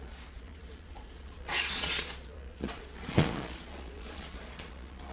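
A taped cardboard shipping case being opened: a rasping rip of tape and cardboard about two seconds in, then a small click and a dull thump about a second later as the flaps and box are handled. A steady low hum runs underneath.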